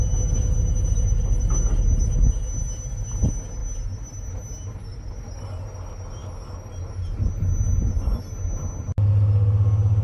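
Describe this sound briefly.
A diesel freight locomotive and its train of bogie tank wagons passing close by. There is a heavy low rumble.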